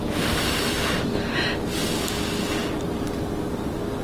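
Two breathy puffs of air from a person, about a second apart in the first half, over a faint steady hum.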